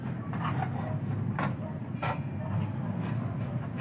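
Paper and cardboard props handled on a tabletop: a few short rustles and taps, about three of them, over a low steady background hum.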